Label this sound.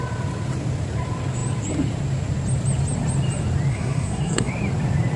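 fowl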